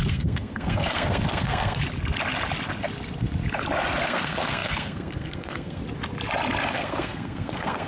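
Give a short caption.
Footsteps splashing and sloshing through shallow muddy water, coming as an irregular series of wet splashes with a few heavier thuds.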